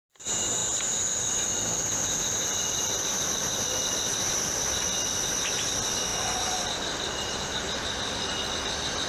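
Steady high-pitched insect chorus: a continuous whine with a pulsing trill beneath it. The highest whine drops away about seven seconds in, and there are a couple of faint ticks.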